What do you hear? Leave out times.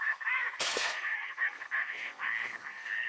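A large flock of waterfowl calling continuously overhead, many short calls overlapping. About six shotgun shots ring out among the calls.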